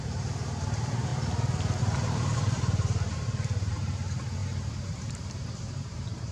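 Low hum of a motor vehicle's engine, swelling to its loudest one and a half to two and a half seconds in and then slowly fading, as of a vehicle passing by.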